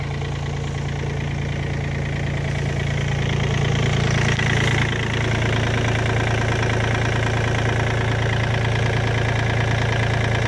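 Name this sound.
excavator engine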